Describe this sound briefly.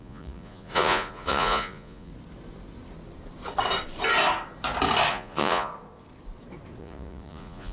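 Kitchen clatter at a noodle-soup stall: bowls, ladles and utensils clanking and scraping.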